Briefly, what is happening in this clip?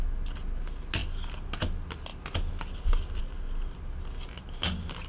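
Baseball trading cards being flipped through by hand: irregular sharp clicks and snaps as cards are slid off a stack and set down, over a low rustle of card stock.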